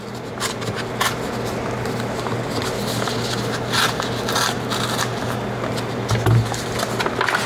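Small scissors snipping open a kraft paper envelope, then stiff paper rustling and crinkling with scattered sharp clicks as the envelope is handled and pulled apart.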